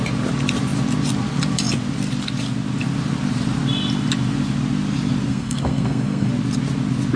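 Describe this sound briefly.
A steady low engine drone with scattered light clicks and knocks.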